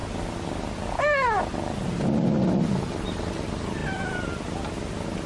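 A domestic cat meows once about a second in, a short call that rises and falls. It is followed by a low rough noise lasting under a second, then a faint, falling high call near the end.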